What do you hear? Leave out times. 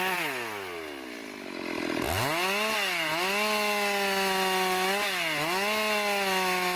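Stihl MS 382 two-stroke chainsaw ripping a board lengthwise into strips at full throttle.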